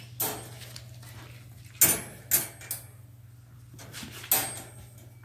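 Metal wire dog crate rattling and clanking in a series of sharp knocks, with two short squeaks near the end.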